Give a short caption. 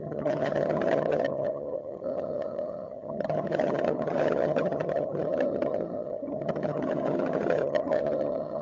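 A diver breathing through a scuba regulator underwater.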